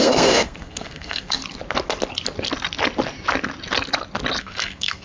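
A person slurping a mouthful of Chinese glass noodles in malatang broth close to the microphone, a loud slurp lasting under a second, followed by chewing with many small wet clicks and smacks.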